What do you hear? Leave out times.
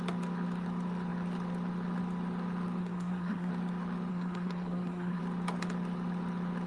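Electric stand mixer's motor running steadily at one speed with a low hum while it creams softened butter with powdered sugar.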